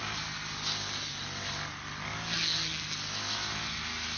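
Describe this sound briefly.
Honda UMK450T brush cutter's GX50 four-stroke engine running hard as its two-tooth blade cuts tall grass, the engine pitch shifting up and down as the throttle is worked. Short sharp swishes and ticks come through as the blade strikes the grass stems.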